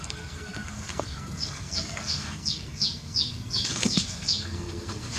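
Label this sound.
bird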